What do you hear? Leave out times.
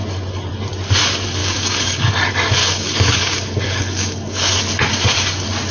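Kitchen knife slicing raw pork on a wooden cutting board: irregular taps and scrapes of the blade against the board, with the crinkle of plastic food-prep gloves. A low steady hum runs underneath.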